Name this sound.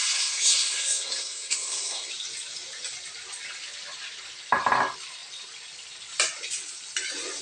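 frying eggs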